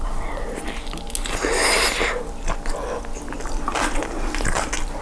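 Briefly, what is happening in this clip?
Close-mic eating sounds: steady chewing with many small wet mouth clicks, as someone eats cheese fried rice from a stone pot.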